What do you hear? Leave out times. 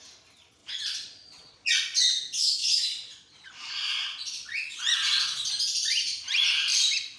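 A flock of cockatiels calling with many short, high chirps and screeches one after another.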